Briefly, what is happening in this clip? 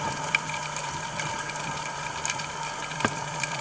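Underwater sound on a coral reef.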